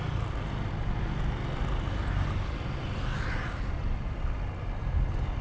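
Motorcycle riding along: engine and road noise as a steady low rumble, with a brief swell of noise about three seconds in.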